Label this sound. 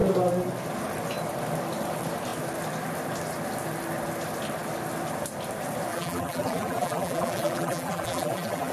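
shower spray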